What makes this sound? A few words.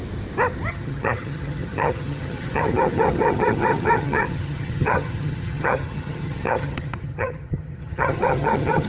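dog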